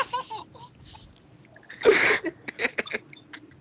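Voices laughing: a quick choppy run of laughs at the start, then a loud breathy laugh or shriek about two seconds in, followed by a few short clicks.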